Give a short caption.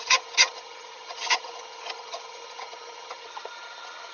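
Hand assembly work on the plucker's metal frame and plastic barrel: scattered clicks and taps of tools and parts being handled.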